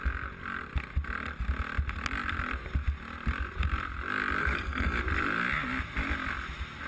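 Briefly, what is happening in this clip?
Dirt bike engine running under the rider, its level rising and falling with the throttle, picked up by an onboard camera with wind buffeting the microphone.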